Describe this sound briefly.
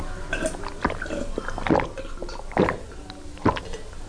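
Close-miked gulping of a drink from a steel tumbler.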